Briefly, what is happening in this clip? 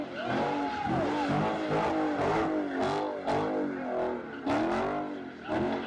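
Car engine revving hard over and over.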